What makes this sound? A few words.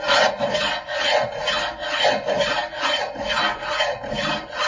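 hand file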